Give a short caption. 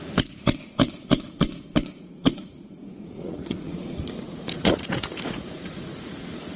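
Paintball marker firing in volleys with pauses between.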